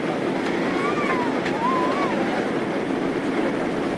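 Steady rumble of engines and rushing air inside the cabin of a Boeing 767-300 on final approach with flaps fully extended, moments before touchdown.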